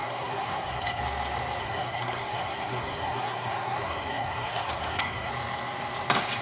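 KitchenAid Classic stand mixer running steadily, its flat beater creaming soft cookie dough in a stainless steel bowl, with a steady motor hum. Near the end a brief clatter of clinks cuts in over the hum.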